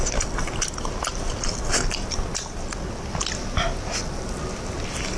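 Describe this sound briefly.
Close-miked biting and chewing of soft boiled offal dressed in sauce: a steady run of wet mouth clicks and smacks.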